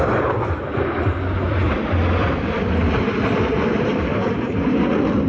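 Blue Angels F/A-18 Super Hornet jets flying past in formation: a loud, steady rushing jet-engine noise with a low rumble underneath.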